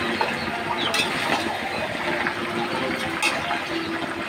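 Spatula stirring a thick vegetable curry in a metal kadai. The spatula knocks sharply against the pan twice, once about a second in and louder at about three and a half seconds.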